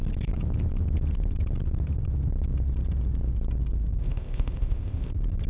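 Alfa Romeo car's engine running steadily while driving, heard from inside the cabin as a loud low drone, with tyre and road noise from the snow-covered track.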